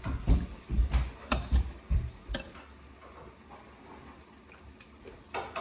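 Footsteps thudding on the floor, growing fainter over the first three seconds as the walker moves away, then quiet, then steps again near the end.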